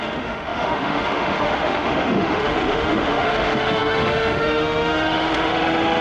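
Rally car's engine and tyre noise heard from inside the cabin as the car drives on a wet road, getting louder about a second in as it picks up speed.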